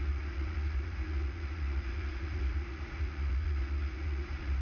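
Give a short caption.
Light propeller airplane in flight: steady engine and propeller drone mixed with heavy wind rushing and buffeting over the outside-mounted camera's microphone, with no change throughout.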